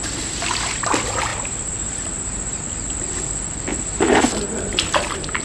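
Shallow muddy water sloshing as someone wades and moves in it, twice, with a few sharp clicks near the end, over a steady high-pitched insect drone.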